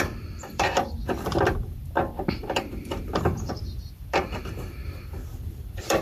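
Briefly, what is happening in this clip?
Adjustable wrench clinking on a bolt head as the bolt is loosened out of a sheet-steel side panel. It makes a series of irregular metal clicks and taps.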